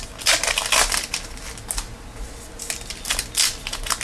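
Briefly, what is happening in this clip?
Foil wrappers of baseball card packs being torn open and crinkled by hand.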